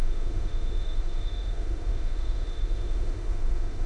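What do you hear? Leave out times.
Steady low rumble of engines on the ferry's vehicle deck, with a steady mid-pitched hum.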